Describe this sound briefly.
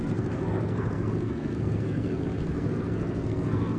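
Rolls-Royce Merlin V12 engine of a WWII propeller fighter passing overhead.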